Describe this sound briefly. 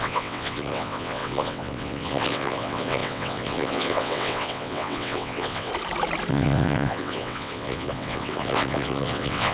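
Shallow river water running and rippling around a wading angler's legs.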